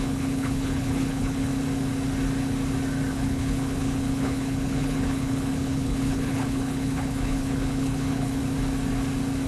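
A steady low hum with one constant tone, unchanging throughout.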